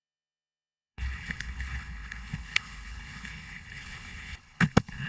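Wind rumbling on a GoPro Hero2 action camera's microphone on a windsurf rig in choppy water, starting about a second in, with water noise. Near the end come three sharp knocks, two in quick succession and a third just after.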